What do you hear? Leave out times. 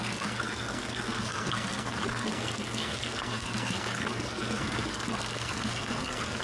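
Birds chirping faintly.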